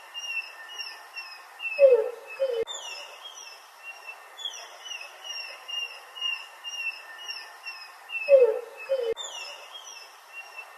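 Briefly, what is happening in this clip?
A looped track of animal-like calls.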